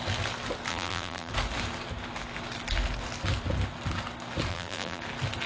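Plastic poly mailer bag crinkling and crackling as hands grip and pull at it to open it: an uneven run of small crackles.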